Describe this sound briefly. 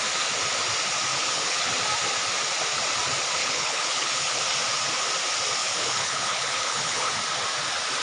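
Steady rushing of water flowing over rocks in a shallow mountain stream, an even noise that does not change.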